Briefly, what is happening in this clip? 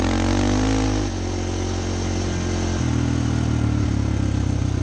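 Honda TRX400EX quad's single-cylinder four-stroke engine running under way at speed.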